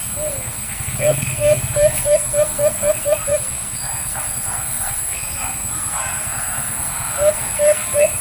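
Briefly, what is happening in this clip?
White-eared brown dove calling.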